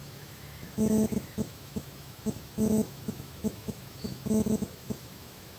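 A faint animal whine, three short calls about a second and a half apart, with soft clicks between them.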